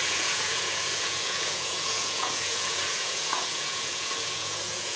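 Mutton pieces frying in hot oil in a pressure cooker, a steady sizzle with a couple of faint ticks in the middle.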